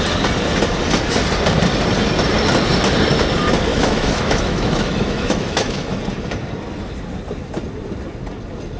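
Steam train running on the rails, its wheels clicking irregularly over the rail joints. The sound fades steadily over the last few seconds.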